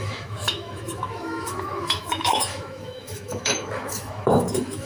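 Light metallic clicks and knocks from a piston ring being worked in a motorcycle cylinder bore and the finned cylinder block being handled, with the loudest knock near the end.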